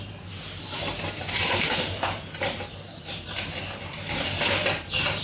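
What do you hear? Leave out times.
A small clear plastic cup is knocked and slid about on a tiled floor by kittens nosing into it, making a steady run of small, irregular clicks, taps and light rattles.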